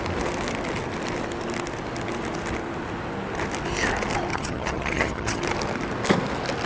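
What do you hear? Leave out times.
Surf breaking on the beach.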